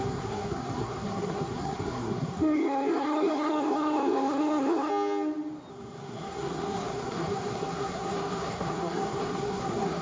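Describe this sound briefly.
CC 201 diesel-electric locomotive running as it moves slowly past.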